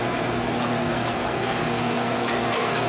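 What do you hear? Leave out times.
Steady hum of running kitchen equipment.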